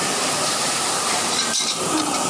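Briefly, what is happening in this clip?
Irregular metal clinks and knocks as a long steel wrench bar works the blade bolts inside the steel cutting chamber of a Pulian A400 crusher during blade replacement, over a steady hiss.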